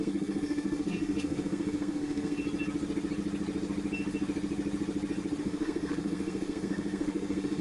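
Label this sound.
engine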